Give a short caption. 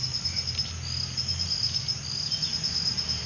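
Crickets chirping in a steady, even rhythm of short high-pitched pulses, over a low background rumble.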